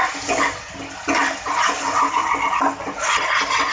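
A metal spatula stirring a thick, wet masala of onion, tomato and freshly added curd in a metal kadhai, with repeated scrapes and knocks against the pan and a wet squelch.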